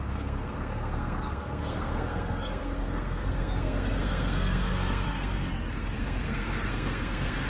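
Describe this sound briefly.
Street noise heard from a moving bicycle.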